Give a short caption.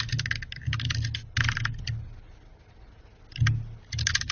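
Computer keyboard typing in quick bursts of keystrokes.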